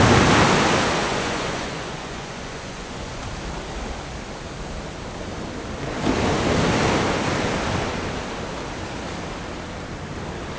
芹壁村, Beigan Township - Sound wave
Sound wave
Zoom H6 +Rode NT4
馬祖列島 (Lienchiang), 福建省, Mainland - Taiwan Border, 13 October 2014